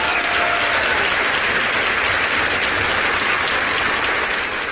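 Applause: many hands clapping steadily, fading out near the end.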